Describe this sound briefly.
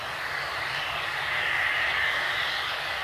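Dassault Falcon 2000EX business jet taxiing, its twin Pratt & Whitney Canada PW308C turbofans running with a steady whine.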